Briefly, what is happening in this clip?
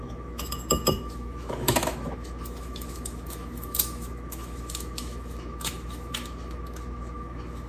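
Metal whisk clinking and scraping against a glass bowl as dry seasoning is stirred.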